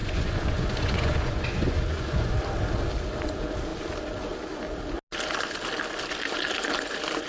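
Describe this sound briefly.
Mountain bike rolling over brick pavers with a heavy low rumble.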